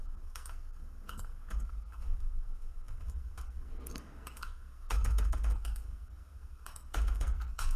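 Typing on a computer keyboard: scattered keystrokes, with quicker runs of keys about four and a half seconds in and near the end, each run with a dull low thud.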